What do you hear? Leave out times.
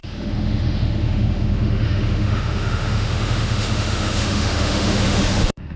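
GMC 2500HD pickup truck engine idling with a steady low hum, broken off abruptly a few times.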